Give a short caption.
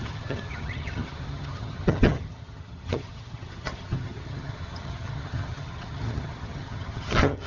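Kitchen knife slicing an onion on a wooden cutting board: a run of irregular rubbing, scraping strokes with a few sharper knocks of the blade on the board.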